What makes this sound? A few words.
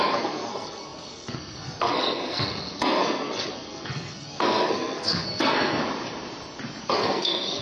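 tennis ball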